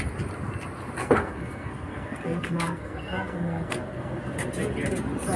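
City transit bus idling at a stop: a steady low engine hum, with scattered knocks and clicks as a passenger steps aboard.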